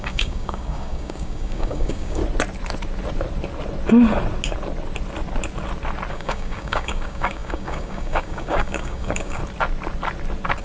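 Close-miked chewing of salmon nigiri sushi: irregular soft, wet mouth clicks and smacks, with a brief hum about four seconds in.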